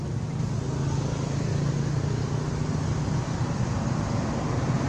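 A motor vehicle's engine running steadily: a low hum over an even rushing noise, the hum easing off a little after about three seconds.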